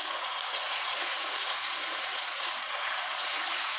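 Chira (flattened-rice) pakora deep-frying in hot oil in an iron kadai: a steady sizzle with small crackles.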